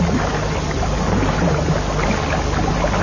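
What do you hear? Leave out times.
Steady rush of water flowing through a cave.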